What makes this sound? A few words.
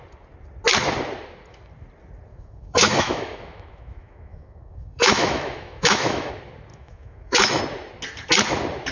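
pistol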